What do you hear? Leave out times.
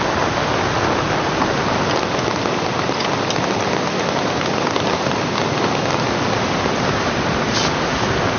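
Steady rain falling, an even hiss with a few short, sharp clicks scattered through it.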